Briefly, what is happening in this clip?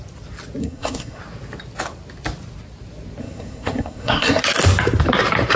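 Slime and clay being squeezed, stretched and kneaded by hand, making irregular runs of small sticky clicks and crackles.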